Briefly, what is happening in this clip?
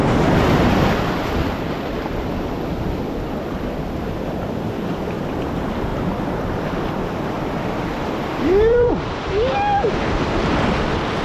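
Surf breaking and washing up the beach, with wind buffeting the microphone.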